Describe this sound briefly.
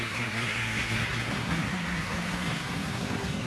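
1902 Beyer Peacock 2-6-0 steam locomotive C22 moving slowly with its carriages.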